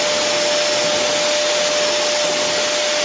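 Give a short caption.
Vacuum cleaner running steadily: a loud, even rushing hiss, strongest in the high register, with one steady tone humming inside it.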